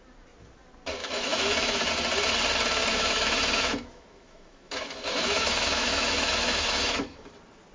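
Juki sewing machine stitching a seam through patchwork cotton in two runs of about three and two seconds, with a short stop between them. A few light clicks come near the end.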